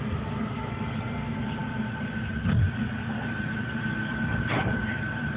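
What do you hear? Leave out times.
Security camera's own audio: a steady hum and hiss with a faint high whine, starting on a click.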